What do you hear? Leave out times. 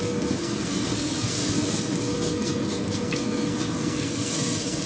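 Steady hum and hiss of a Yoder YS1500 pellet smoker running with its lid open.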